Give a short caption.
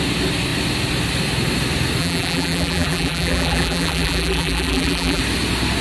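Cable pair-twisting machine with back-twist running at speed, about 3,800 twists a minute: a loud, steady high whirring hiss with a faint low hum underneath.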